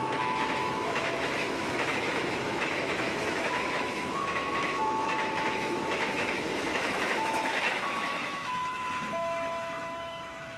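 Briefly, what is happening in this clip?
Diesel-hauled KA Kertajaya passenger train running through the station without stopping. The locomotive's engine drone comes first.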